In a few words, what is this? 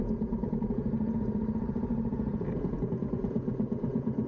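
scooter engine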